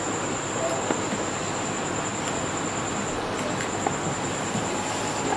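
Crickets trilling in one steady high-pitched tone, with faint small clicks from a guinea pig nibbling an eggplant.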